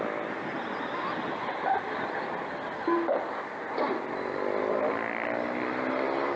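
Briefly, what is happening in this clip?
Electric motors of RC motorcycles whining faintly, their pitch rising and falling as the bikes accelerate and brake around the track.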